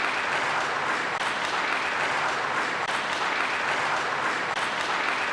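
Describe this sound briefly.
Steady, unbroken applause from many hands clapping.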